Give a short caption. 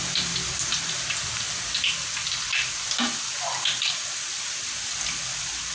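Peanut rempeyek frying in hot oil in a wok.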